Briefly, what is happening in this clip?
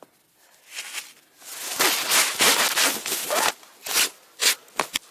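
Handling noise from a handheld camera and clothing rustle of a person climbing and scrambling over stones, with scuffing steps.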